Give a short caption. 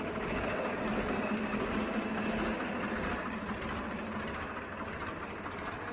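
A 2002 Massey Ferguson 1035 DI tractor's Simpson three-cylinder diesel engine idling steadily.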